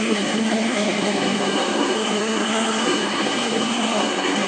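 Mini dal mill machinery running: belt-driven machine and blower giving a loud, steady mechanical whir.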